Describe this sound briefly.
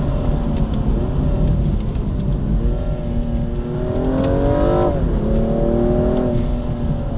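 BMW M235i's turbocharged 3.0-litre inline-six heard from inside the cabin, accelerating hard through the gears.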